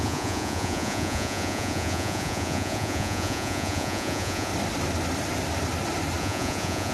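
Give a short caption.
Malkit 997 combine harvester running while cutting wheat: a steady, loud engine and threshing-machinery drone with a low hum underneath.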